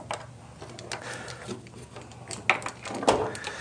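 Scattered small clicks and rattles of electrical wires and plastic-sleeved spade connectors being handled and pushed onto terminals.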